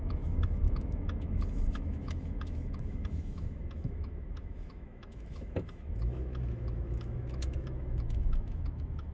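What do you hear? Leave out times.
Car driving, heard from inside the cabin: a steady low road-and-engine rumble.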